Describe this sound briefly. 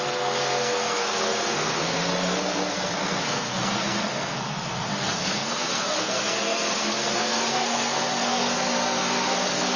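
Several demolition derby cars' engines revving hard at once, their pitches repeatedly rising and falling and overlapping.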